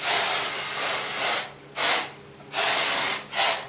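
An aerosol can of hair product sprayed onto hair in four bursts of hiss: one long burst of about a second and a half, then three shorter ones.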